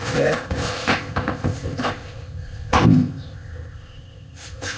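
Knocks, rubbing and clatter from a plastic toner cartridge and drum unit being handled against the top of a laser printer and the workbench. The loudest knock comes about three seconds in.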